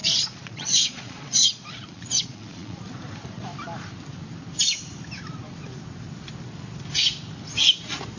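Baby long-tailed macaque squealing in short high-pitched bursts: five in a row about two-thirds of a second apart, one more a little after the middle, and three more near the end.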